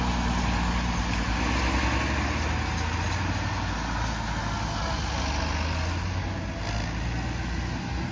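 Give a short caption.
Old tractor engines running in a low, steady drone.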